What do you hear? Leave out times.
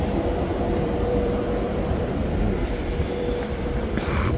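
Avanti West Coast Class 390 Pendolino electric train running into the platform.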